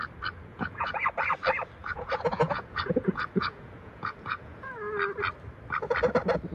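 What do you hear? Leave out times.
White domestic ducks quacking over and over.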